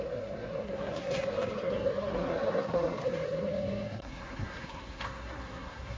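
Shallow stream water running over stones, with a few light splashes as someone wades and feels about in it. A steady hum runs underneath for about the first four seconds, then cuts off suddenly.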